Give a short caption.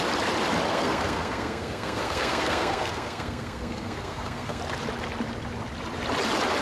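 Small waves breaking and washing up on a sandy beach.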